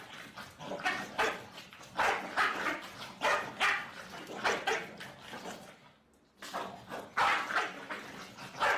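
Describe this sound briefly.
Pembroke Welsh corgis barking at each other in quick, loud runs.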